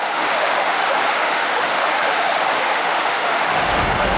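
Steady water noise, like a stream or lapping water, fading in at the start. A low rumble joins it near the end.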